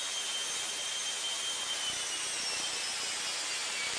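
Super Shockwave jet truck's twin Pratt & Whitney J34 turbojets running with the afterburners lit: a steady rush with a high whine that slowly falls in pitch.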